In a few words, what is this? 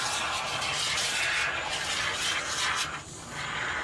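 spray foam can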